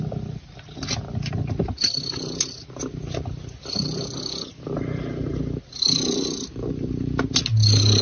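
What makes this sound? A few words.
cat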